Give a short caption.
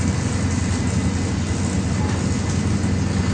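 Volvo B290R city bus heard from inside the cabin: the engine runs low and steady while the bus waits in traffic.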